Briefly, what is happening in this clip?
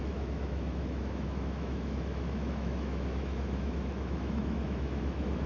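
Steady rushing noise of a high-speed carbon-fibre catamaran ferry running close by, its KaMeWa waterjets churning a heavy wake, with some wind on the microphone.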